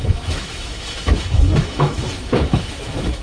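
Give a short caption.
Scattered light knocks and clicks of small items being handled and moved on a shop shelf.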